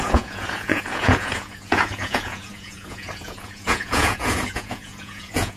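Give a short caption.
Cardboard shipping box being opened by hand: irregular rustles, crackles and scrapes of the cardboard flaps and packing tape.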